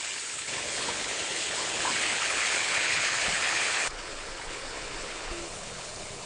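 Pork belly frying in a pan, a steady hissing sizzle. It grows louder about a second in and drops back suddenly about four seconds in.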